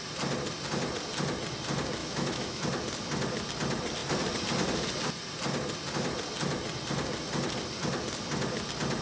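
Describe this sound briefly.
Omori high-speed box-motion flow-wrapping machine running at production speed.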